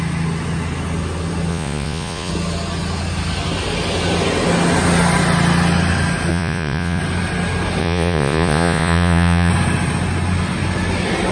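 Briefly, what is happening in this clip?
East Midlands Railway Class 222 Meridian diesel multiple unit.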